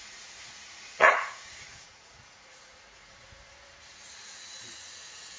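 A border collie barks once, a single short bark about half a second in, over a steady background hiss.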